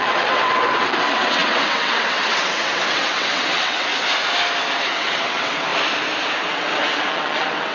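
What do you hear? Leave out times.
Four GEnx turbofan engines of a Boeing 747-8F freighter at takeoff power as it climbs out past overhead.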